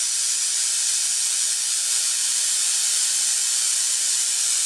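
Homemade Tesla coil running a corona motor, its spark gap firing continuously: a loud, steady, high hiss with a faint hum beneath.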